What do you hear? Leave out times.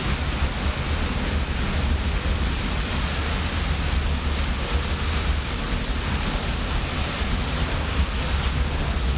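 Large fuel fire on a live-fire industrial training prop burning steadily with a loud, even rush, mixed with the spray of firefighting hose streams, with a deep rumble underneath.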